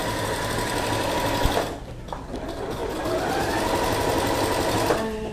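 Electric sewing machine stitching at speed, topstitching lingerie elastic with a zigzag stitch. It stops about one and a half seconds in, starts again a second later with a rising whine as it speeds up, and stops near the end.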